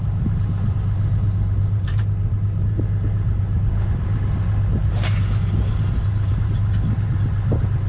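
A boat's outboard motor running steadily with a constant low hum. A few brief sharp sounds sit over it, the loudest about five seconds in.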